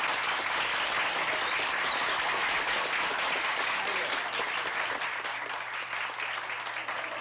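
Audience applauding: steady, dense clapping that eases slightly near the end.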